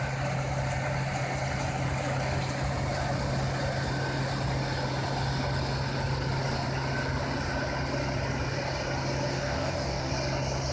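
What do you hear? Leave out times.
Case International 2022 cotton picker's diesel engine running steadily under load while it picks cotton.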